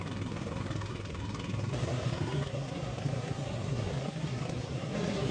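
Motorized bangka's engine running steadily, heard from on board.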